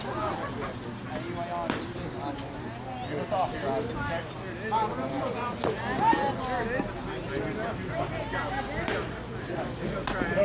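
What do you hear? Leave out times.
Distant, indistinct voices of softball players talking and calling across the field.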